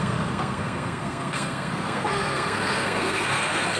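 Steady road traffic noise, a low hum of passing vehicles, with faint voices in the background.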